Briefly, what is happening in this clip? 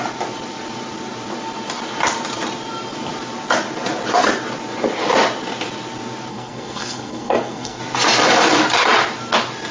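Cardboard box and clear plastic packaging of a gaming mouse being handled: scattered taps, clicks and crinkles.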